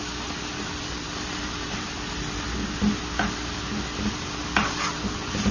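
Wooden spatula stirring ash gourd and grated coconut stir-fry in a non-stick pan over a low flame, with a faint steady sizzle. From about two and a half seconds in come several soft scrapes and knocks of the spatula against the pan, the loudest about four and a half seconds in.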